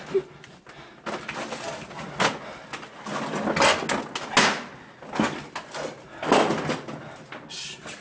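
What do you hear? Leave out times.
Handheld-camera handling noise from hurried movement: irregular knocks, thumps and rustling of clothing.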